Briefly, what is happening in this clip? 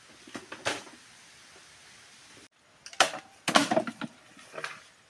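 Dry bamboo poles knocking and clattering against each other as they are picked up, dropped and moved.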